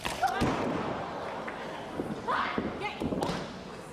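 Wrestlers' bodies hitting the ring canvas after a dive off the top turnbuckle: a heavy thud about half a second in, then lighter thumps on the mat, with voices shouting over them.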